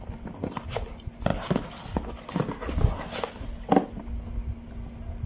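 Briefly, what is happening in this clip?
Cardboard boxes being handled and opened by hand.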